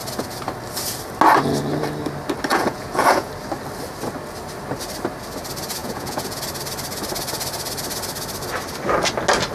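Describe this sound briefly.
Seasoning shaker bottle being shaken and tapped over a metal measuring spoon. Scattered sharp taps and clicks.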